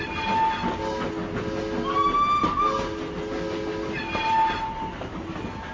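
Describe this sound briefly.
Steam locomotive running.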